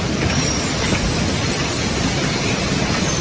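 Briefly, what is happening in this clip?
Forest ambience.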